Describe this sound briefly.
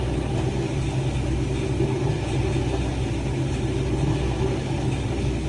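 1976 Hoover 620 top-loading washing machine running with a medium load, a steady motor-and-drive hum as the laundry moves in the tub.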